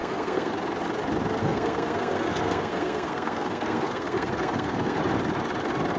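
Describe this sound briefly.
Massey Ferguson 65 tractor engine running steadily under way, heard close to its exhaust stack.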